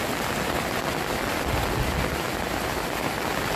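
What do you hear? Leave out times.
Heavy rain falling steadily onto floodwater, a dense, even hiss of countless drops on the water's surface.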